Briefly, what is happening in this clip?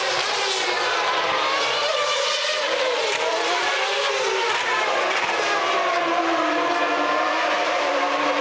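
Formula One cars' 2.4-litre V8 engines at high revs going round the circuit, several heard at once, their pitch climbing and dropping again and again through gear changes and braking.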